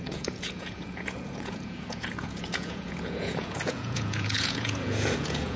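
Close-up chewing and slurping of rice and water spinach eaten by hand, with irregular wet mouth clicks and a louder, crunchier burst of chewing about four seconds in.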